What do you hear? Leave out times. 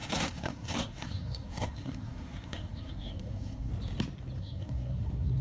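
Steel shovel digging into hard-packed, rocky soil: repeated irregular strikes as the blade is driven in, crunching and scraping against stones as soil and rocks are levered out. A low steady hum sits underneath for much of it.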